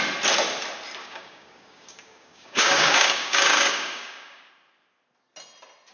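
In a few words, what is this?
power wrench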